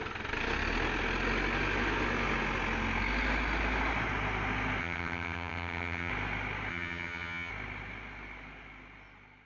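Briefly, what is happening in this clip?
A Terex TLB 740S backhoe loader's diesel engine running under load as it dumps soil and pushes dirt with its front bucket. The engine note swells and drops.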